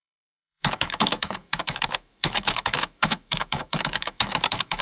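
Keyboard typing: quick key clicks in short runs broken by brief pauses, starting about a second in.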